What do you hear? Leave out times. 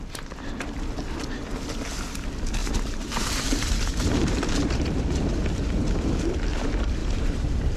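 Wind buffeting the camera microphone over the rumble of a Giant Trance 29 mountain bike's knobby tyres rolling on dirt singletrack, with scattered clicks and rattles from the bike.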